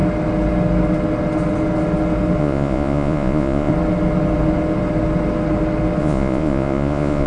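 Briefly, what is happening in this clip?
Steady machine hum holding a couple of even tones, with a few faint ticks.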